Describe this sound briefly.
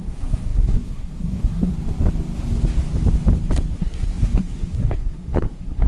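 Wind buffeting the microphone, gusting unevenly over the steady run of a Grand Banks 49 trawler's engines and the rush of its wake water.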